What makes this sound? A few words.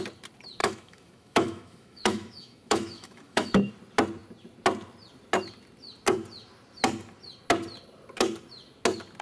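adze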